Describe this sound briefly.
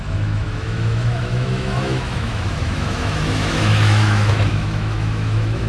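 A car driving past on the street.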